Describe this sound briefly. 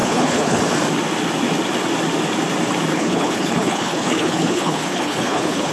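A small mountain stream pouring down over rocks in short falls: a steady rushing and splashing.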